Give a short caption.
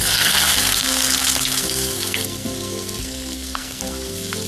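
Food sizzling as it fries in hot oil.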